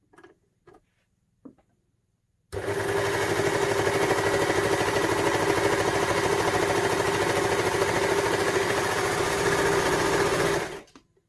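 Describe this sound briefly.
Baby Lock Victory overlocker (serger) stitching the edge of a piece of denim.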